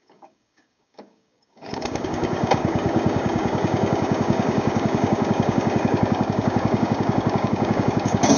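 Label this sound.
riding mower engine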